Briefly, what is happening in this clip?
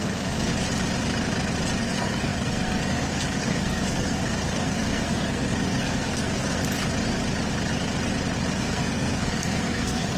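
Tractor engine idling steadily.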